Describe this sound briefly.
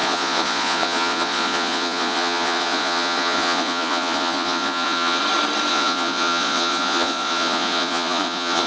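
Colloid mill running steadily under load as it grinds raw meat into paste, its motor and grinding head giving a loud, continuous mechanical noise with a steady whine.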